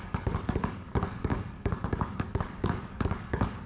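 Three basketballs dribbled hard and low on a hardwood court in between-the-legs and crossover moves, a fast, uneven run of overlapping bounces.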